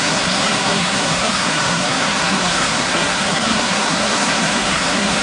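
Steady, even room noise: a constant hiss and hum with no distinct events.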